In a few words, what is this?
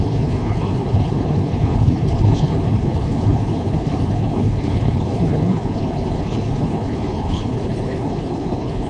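car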